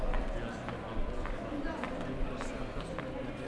bilbao santiago cathedral
In front of the cathedral of bilbao. Cold and windy sunday.
Biscay, Spain